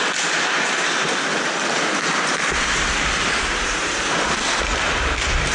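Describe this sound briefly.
Ice hockey skate blades scraping and carving across the rink ice, with a few sharp clicks of sticks and puck.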